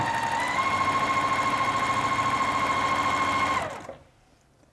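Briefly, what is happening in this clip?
Juki TL-2010Q straight-stitch sewing machine stitching a seam.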